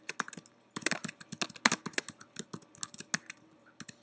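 Typing on a computer keyboard: a quick, irregular run of key clicks as a line of text is typed out, with a short pause about a second in.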